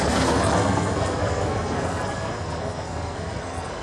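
A tram rumbling past on its rails, the noise fading away over the first two seconds or so as it moves off.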